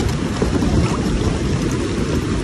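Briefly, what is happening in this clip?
Steady rain falling on a lake surface, an even hiss and patter.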